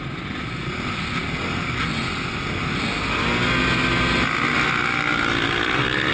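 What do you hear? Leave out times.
Yamaha WR450F's four-stroke single-cylinder engine racing on a dirt speedway track, heard close up from the bike, its pitch rising and falling as the rider works the throttle. Other dirt bikes run close by.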